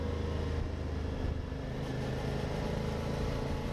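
Motorcycle engine running at a steady road speed with wind rush, heard from a camera mounted on the moving bike; a steady low drone with no gear changes or revving.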